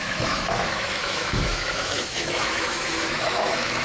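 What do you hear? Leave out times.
Kitchen tap running into a stainless steel sink as apples are washed by hand under the stream.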